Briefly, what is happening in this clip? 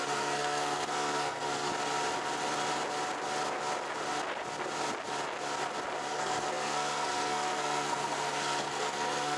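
Outboard motor of an inflatable fishing boat running steadily under way.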